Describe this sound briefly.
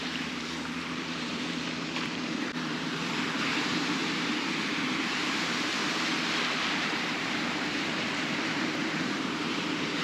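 Ocean surf washing in over the shallows.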